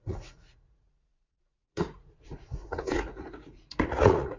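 A shipping parcel being opened by hand: a few short knocks, then after a gap of dead silence a stretch of rustling and scraping of cardboard and packaging, busiest near the end.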